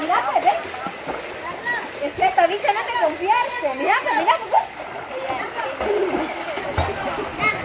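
Water splashing in a swimming pool as swimmers kick and paddle, under girls' voices and chatter that are loudest in the first half.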